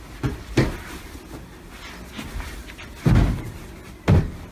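Dull thuds of upholstered IKEA couch sections being knocked and pressed into place during assembly: two light knocks in the first second, then three loud thumps in the second half.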